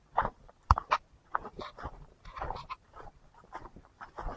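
Footsteps crunching on a dirt-and-stone hiking path covered with dry leaves, in irregular short steps.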